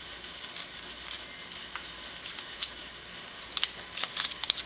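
Pot of tomato seafood stew heating on the stove, with scattered small pops and crackles over a steady faint hiss.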